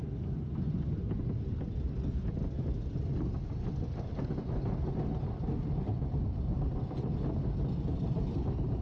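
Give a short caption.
Wooden roller coaster train rolling along the track, heard from aboard: a steady low rumble with scattered clicks and clacks.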